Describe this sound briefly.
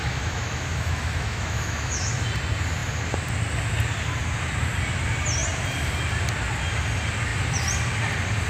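Outdoor ambience.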